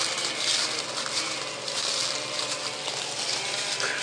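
Dry fallen leaves rustling and crunching underfoot in irregular bursts.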